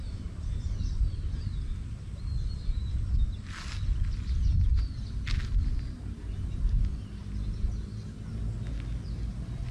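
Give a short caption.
Wind gusting over the microphone as a low rumble that swells and fades, with birds chirping throughout and a few sharp clicks.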